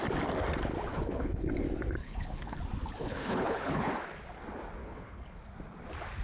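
Shallow sea water sloshing and splashing in surges, strongest over the first two seconds and again around three to four seconds in.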